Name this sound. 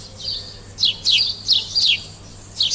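bird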